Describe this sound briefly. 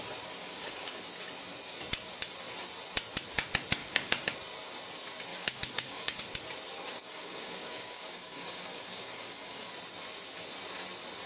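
Steady hiss of water spraying onto a hot iron wagon tire and flashing to steam as the tire is quenched and shrunk onto a wooden wheel. Several short runs of quick, sharp clicks come through the hiss.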